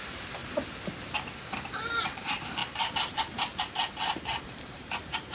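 A small maltipoo dog panting, faint and rapid at about five breaths a second, starting about one and a half seconds in.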